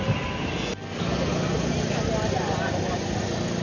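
Busy street-market crowd, many voices talking at once, with motor scooter engines running. The sound dips and changes abruptly about a second in, after which a steady low engine hum runs under the chatter.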